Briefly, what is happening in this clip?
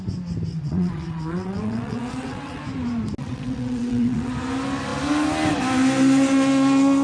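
Race car engine revving up and down.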